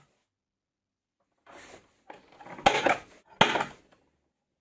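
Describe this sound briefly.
Workshop handling sounds on a wooden bench: knocks as the plywood base is set down and turned over.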